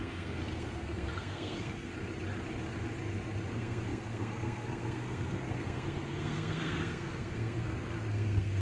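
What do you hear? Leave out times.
Yamaha YXZ1000R side-by-side's three-cylinder engine running, a low steady drone whose pitch steps up and down as the driver changes speed.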